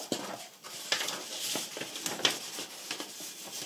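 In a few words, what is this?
paper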